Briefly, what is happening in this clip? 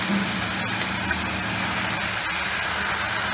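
Chicken pieces and onion-tomato masala frying in a pressure cooker with a steady sizzle.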